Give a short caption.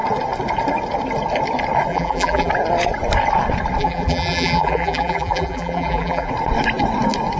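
Scuba diver breathing through a regulator underwater.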